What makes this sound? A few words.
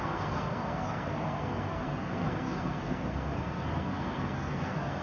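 bird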